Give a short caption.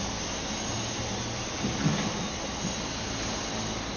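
Mobile crane running as it hoists a steel H-beam: a steady hiss over a low engine hum.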